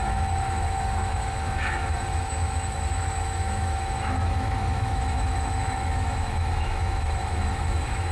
Utena, Lithuania, study of abandoned lights tower
contact microphones on big metallic light tower. and surrounding electromagnetic field captured by Priezor
10 July 2018, ~19:00